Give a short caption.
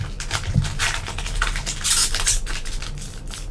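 A Panini Mosaic soccer card pack being crinkled and torn open and its cards handled.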